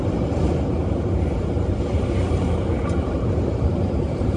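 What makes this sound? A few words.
traffic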